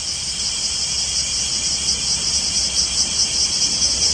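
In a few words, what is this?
insects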